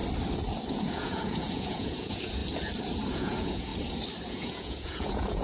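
Wind gusting across the microphone at a grill: a low, uneven rumble with a faint steady hiss above it.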